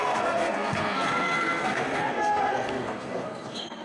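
Basketball game in a gymnasium: the ball bouncing on the hardwood court amid spectators' voices, growing quieter toward the end.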